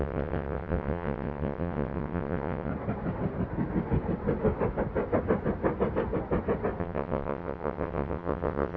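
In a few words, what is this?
train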